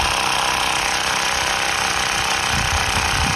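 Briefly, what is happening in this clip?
Cordless electric bike pump running steadily as it pumps air into a plastic water bottle, with the pressure stuck at about 42 psi; the pump can get no more pressure in, which the owner takes for a leak in the bottle.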